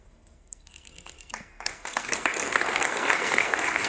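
A few light clicks, then a crowd starts applauding about one and a half seconds in, the clapping growing quickly to a loud, dense patter that carries on.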